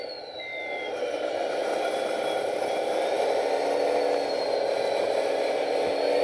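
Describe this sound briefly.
Wedico CAT 966G radio-controlled model wheel loader, its sound-module speaker playing a simulated diesel engine under a high whine.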